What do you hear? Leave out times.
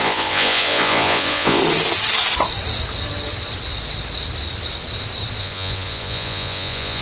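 A wok of fish soup with tofu and fried egg boils hard with a loud, even sizzling hiss.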